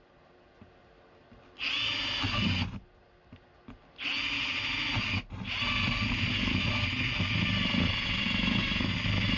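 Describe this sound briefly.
Cordless drill boring into a wooden cabinet panel: three short bursts.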